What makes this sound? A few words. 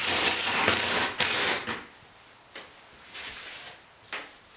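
cordless drill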